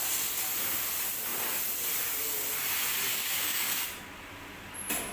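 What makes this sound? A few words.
espresso machine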